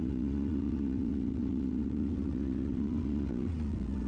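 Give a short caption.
ATV engine running steadily under load, with a few sharp rises in revs that quickly fall back.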